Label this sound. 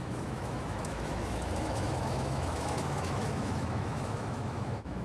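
road traffic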